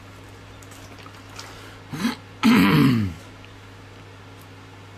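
A man clearing his throat once, a short harsh rasp that falls in pitch, about two and a half seconds in, with a brief softer vocal sound just before it.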